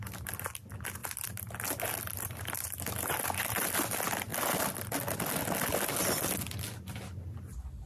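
Clear plastic wrapping crinkling and tearing as it is pulled off an iPad case by hand. The rustling dies down about six and a half seconds in.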